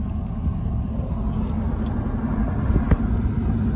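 Inside the cab of a 2022 Ford F-250 with the 7.3-litre gas V8, towing a heavy trailer at low speed: a steady low rumble of engine and road noise. A single short knock comes about three seconds in.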